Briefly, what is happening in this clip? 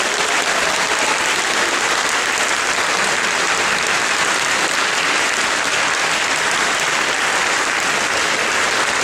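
Concert-hall audience applauding, breaking out as the trio's last chord dies away.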